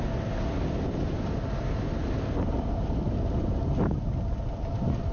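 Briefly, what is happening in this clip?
Suzuki DR650 motorcycle's single-cylinder engine running steadily while ridden along a dirt road, with wind noise on the microphone.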